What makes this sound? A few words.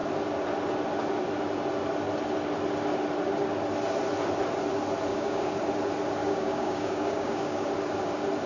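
kitchen equipment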